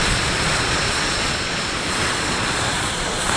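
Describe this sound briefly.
Air rushing out of the open deflate valve of a Zempire Monstamat self-inflating camping mattress as it is folded and pressed down under body weight.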